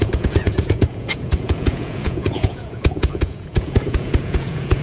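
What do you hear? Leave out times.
Steel cleaver chopping green onions on a plastic cutting board: quick runs of sharp knocks as the blade meets the board, with short pauses.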